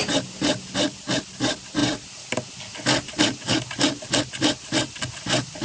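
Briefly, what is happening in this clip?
Round chainsaw file rasping across the cutters of a Stihl chainsaw chain in a file guide. It makes a quick, even run of short strokes as each cutter is sharpened by hand.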